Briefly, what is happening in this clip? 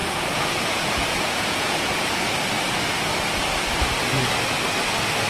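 Steady rushing of a three-tiered waterfall, an even hiss of falling water.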